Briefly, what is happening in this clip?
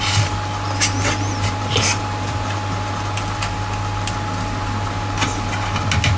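A small carving knife cutting and trimming thin pieces of watermelon rind on a wooden cutting board.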